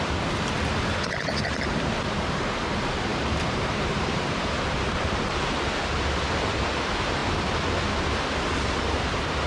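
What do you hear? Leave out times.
River water running steadily over rocks, an even rushing hiss.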